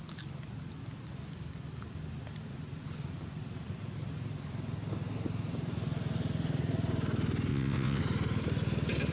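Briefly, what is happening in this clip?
Distant road traffic.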